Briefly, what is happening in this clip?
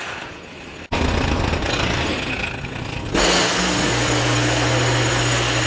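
An engine running steadily under a constant hiss.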